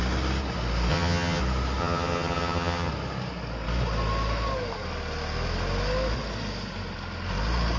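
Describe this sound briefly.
Mahindra 555 tractor's diesel engine labouring while the tractor is stuck in deep mud.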